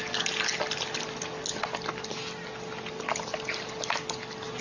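A raccoon chewing grapes with wet, irregular smacking and clicking mouth sounds, with a sharper click about two seconds in and the loudest one about four seconds in. A faint steady hum runs underneath.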